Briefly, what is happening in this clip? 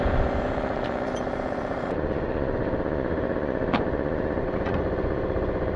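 A motor running steadily with a constant hum of several held tones, over scattered clicks and knocks of the truck's plastic and metal front grille parts being handled and fitted.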